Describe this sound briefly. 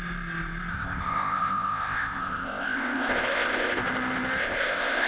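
Open-class superbike engine at race pace, heard from a camera mounted on the bike over steady wind noise.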